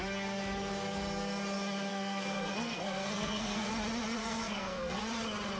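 Small racing moped engine held at high revs under throttle, its pitch dipping briefly as the throttle is eased and picked up again, once just after the start and again about halfway through and near the end.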